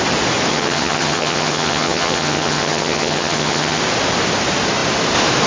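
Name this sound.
waterfall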